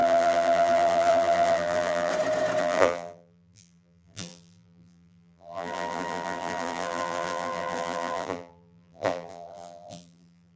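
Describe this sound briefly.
Electric sewing machine stitching around layered felt in several runs.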